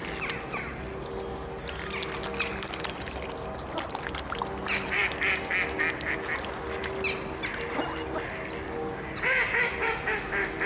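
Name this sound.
duck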